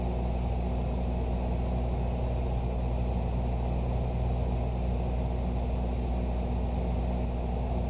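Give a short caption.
Steady in-flight drone of a Bombardier Dash 8-100's twin turboprop engines and propellers heard inside the cockpit: a constant low hum with several steady tones.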